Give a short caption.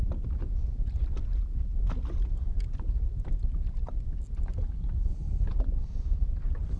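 Wind buffeting the microphone.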